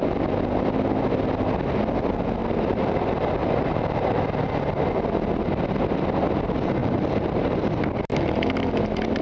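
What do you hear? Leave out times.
Single-cylinder KTM dirt bike engine running under load on a trail ride, revs rising and falling as the rider works the throttle and gears, with wind noise on a helmet-mounted camera.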